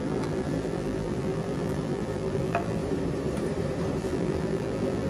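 Steady drone of a commercial kitchen's extraction hood fan running, with a single light tap about two and a half seconds in.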